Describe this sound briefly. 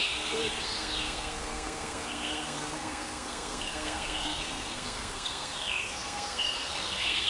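Songbirds singing.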